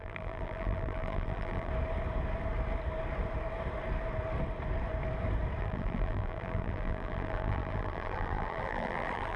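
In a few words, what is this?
bicycle ride noise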